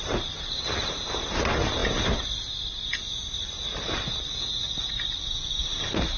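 Crickets chirping in a steady high-pitched drone, with a few short knocks, the loudest about one and a half seconds in and two more near the end.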